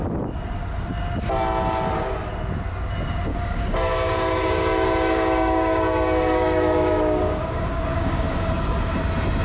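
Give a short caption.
Diesel freight locomotive's air horn blowing three blasts.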